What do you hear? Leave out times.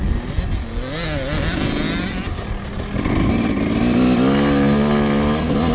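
Motocross bike engine revving up again and again in rising sweeps as it pulls out of turns and down straights, backing off in between.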